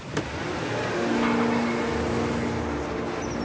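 A car engine running as the car rolls into a garage, swelling from about half a second in, with two or three sharp clicks near the start.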